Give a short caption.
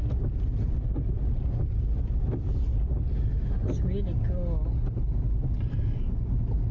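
Cabin noise inside a moving car: a loud, steady low rumble of road and engine noise.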